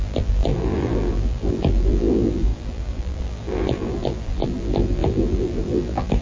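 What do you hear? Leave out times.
Apple Pencil tip tapping on the iPad's glass screen.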